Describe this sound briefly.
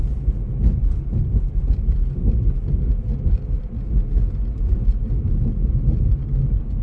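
Steady low rumble of a car driving, tyre and engine noise heard from inside the cabin.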